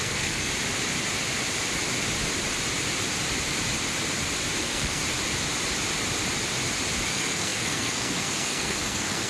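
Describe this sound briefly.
Steady rush of a waterfall's falling water.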